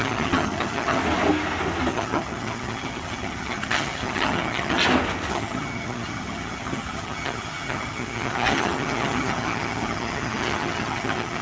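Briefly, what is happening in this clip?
Komatsu PC200 excavator's diesel engine running steadily under load as the bucket digs into loose quarry rock.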